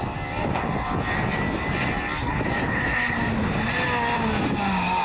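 Rally car engine running hard as the car approaches and passes close by on a narrow tarmac lane. The engine note gets stronger in the second half and falls in pitch near the end as the car goes past.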